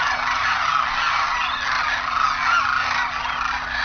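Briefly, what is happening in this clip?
A large flock of demoiselle cranes calling continuously, many overlapping calls at once.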